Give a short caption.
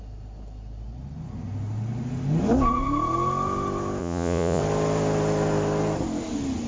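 Supercharged C5 Corvette V8 heard from inside the car: idling.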